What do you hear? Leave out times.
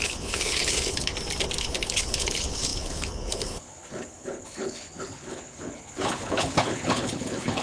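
Crickets chirping steadily in the background, with scattered clicks and knocks of handling.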